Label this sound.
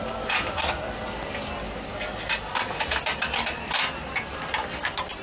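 rooster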